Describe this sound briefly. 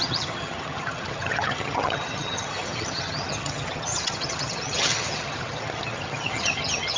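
Open-air river ambience heard from a kayak: a steady wash of water and breeze, with high bird chirps now and then and a few light knocks.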